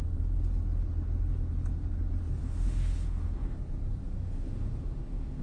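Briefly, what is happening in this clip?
Steady low rumble of a car's engine and road noise while it drives.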